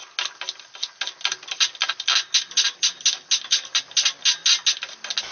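A one-piece bottom bracket being pressed into a carbon BBright frame shell with a threaded bearing press, creaking as a quick run of sharp clicks, about five a second, as the tight-fitting unit is drawn into the shell.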